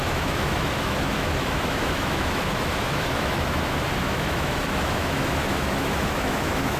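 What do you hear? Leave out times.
Steady rushing, rumbling noise as a round river rapids raft rides up an inclined conveyor lift, the lift machinery and running water blending into one unbroken sound.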